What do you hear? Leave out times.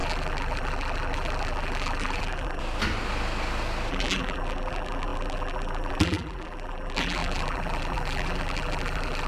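Tractor diesel engine running steadily, with a few knocks.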